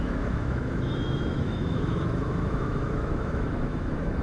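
Yamaha R15 V3 single-cylinder motorcycle picking up speed through city traffic, heard from the rider's own microphone as steady engine and wind noise.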